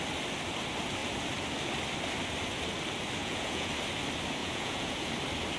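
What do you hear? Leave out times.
Whitewater river rapids, water rushing over rocks and through standing waves, a steady, unbroken rush of water.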